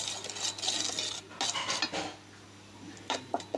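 Metal spoon stirring and scraping thick tamarind chutney around a stainless steel pan, then several sharp clinks of the spoon against the pan near the end.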